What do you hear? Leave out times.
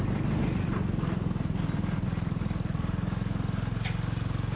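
Helix 150 go-kart's 150cc single-cylinder engine running as the kart drives over grass.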